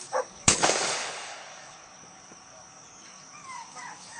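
A single gunshot about two-thirds of a second in, a sharp crack that echoes and fades away over a second or so, just after two short calls. In a retriever hunt test this is the shot fired as a mark is thrown for the dog.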